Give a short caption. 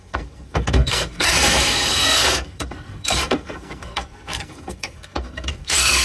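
Cordless drill-driver running in several short bursts to back out small dashboard screws.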